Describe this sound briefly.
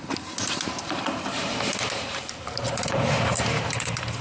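Small ratchet with a 10 mm socket clicking in short, irregular runs as it backs out the bolt holding the camshaft position sensor.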